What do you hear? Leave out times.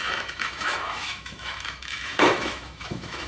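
Rubber twisting balloon being handled: latex rubbing and rustling.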